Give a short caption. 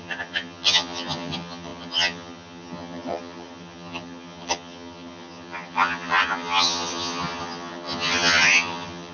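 Pages of a thick, coated tarot guidebook being handled and turned: clusters of crisp clicks and crinkles.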